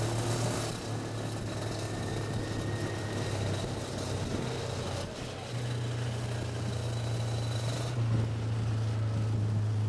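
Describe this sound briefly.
Engines of a group of vintage scooters and motorcycles riding in convoy: a steady low engine drone, with engine notes rising and falling as riders open and close the throttle.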